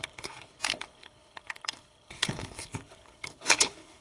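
Scattered clicks and light knocks of handling: a hard HDPE hockey helmet shell picked up and set down on a wooden workbench while the recording phone is repositioned.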